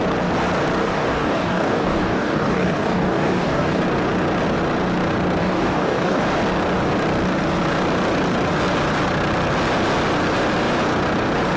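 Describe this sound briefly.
Racing lawn mower engine running hard at high revs, very loud and close, its pitch holding nearly steady with slight dips and rises through the laps.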